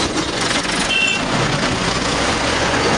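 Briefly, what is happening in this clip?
Running road-vehicle noise heard from inside the vehicle: engine and tyre noise mixed with passing trucks and cars close alongside.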